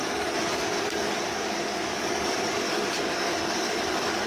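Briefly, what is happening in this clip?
Bullard Cutmaster 42 vertical turret lathe running, its big chuck table spinning: a steady mechanical whir with a constant gear whine.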